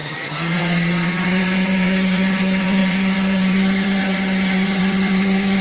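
Omega MegaMouth centrifugal pulp-ejection juicer running. Its motor whines up to speed in the first second, then runs at a steady, high-pitched drone.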